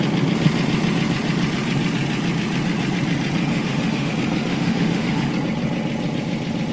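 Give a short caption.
1955 Ford Crown Victoria's engine idling steadily, heard from under the car beside the exhaust pipes.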